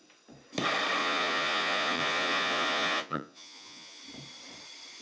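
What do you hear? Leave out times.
Handheld trigger-start gas torch firing in bursts.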